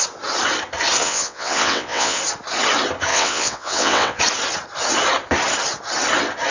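Small metal hand plane taking repeated short cutting strokes along the edge of a wooden board, about two strokes a second, each a rasping swish as a shaving comes off. The edge is being planed down to a marking-gauge line. The strokes stop about a second before the end.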